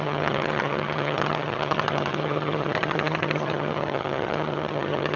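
Military transport helicopter, an NH90, flying past low with its rotor and turbines running steadily. A short run of rapid, evenly spaced rotor-blade beats comes about three seconds in.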